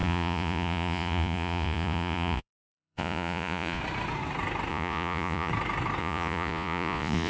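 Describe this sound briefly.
Mahindra Yuvo 415 DI tractor's four-cylinder diesel engine running steadily while the trolley's hydraulic tipper raises and dumps the load of soil. After a break, the engine idles.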